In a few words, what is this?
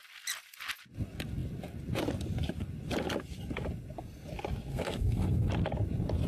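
screwdriver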